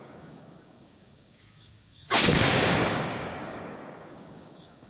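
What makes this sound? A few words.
rifle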